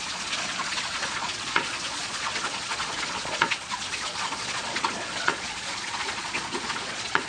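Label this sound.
dog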